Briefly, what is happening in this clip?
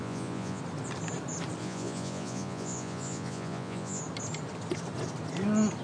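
Honeybees humming low and steady around comb being broken and handled, with faint clicks and crackles. Short high chirps recur irregularly throughout.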